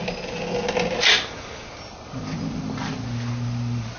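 Caulking gun being worked along a gap at the top of a window frame: a short, sharp click about a second in, followed by a low, steady hum in the second half.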